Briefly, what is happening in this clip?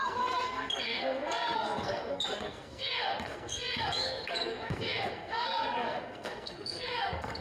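A basketball dribbling and bouncing on a hardwood gym floor during live play, with repeated sharp bounces. Voices of players and the crowd carry and echo through the gymnasium around it.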